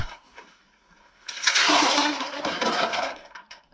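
Shelled corn kernels pouring out of a handheld grain moisture tester's test cell into a bucket: a loud rattling rush for nearly two seconds that tails off, after a single click as the tester is picked up.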